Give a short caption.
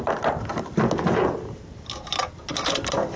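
Handling noise close to the microphone: a rapid run of sharp clicks and rattles.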